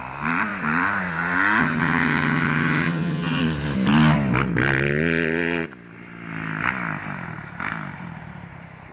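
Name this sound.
dirt bike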